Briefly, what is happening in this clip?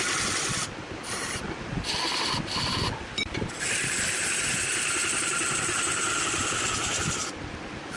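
A turning tool scraping against wood spinning on a lathe, a rasping noise.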